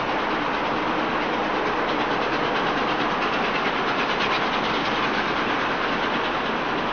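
Peppercorn A1 Pacific steam locomotive 60163 Tornado running with a train of coaches: a steady rail noise with the wheels clicking over rail joints.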